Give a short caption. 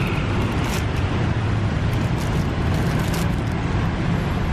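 Steady road traffic noise from a busy city street, with vehicles passing close by.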